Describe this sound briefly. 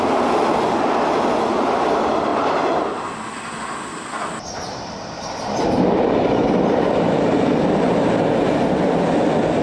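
Sanyo Electric Railway electric train passing over a low steel girder bridge, heard from directly underneath.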